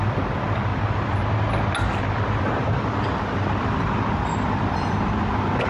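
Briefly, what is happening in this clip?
Steady low hum of workshop background noise.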